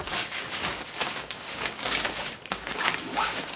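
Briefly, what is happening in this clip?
Silver-lined softbox fabric rustling and crinkling as it is unfolded and opened out on its rods, with a number of sharp clicks and knocks.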